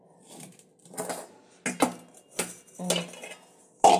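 Metal cake pot clattering and knocking against a steel plate as it is turned upside down and knocked to free a steamed semolina cake: about five or six sharp metallic knocks, the loudest near the end.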